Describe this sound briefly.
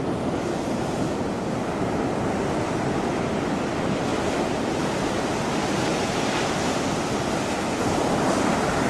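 Surf breaking and washing onto a beach.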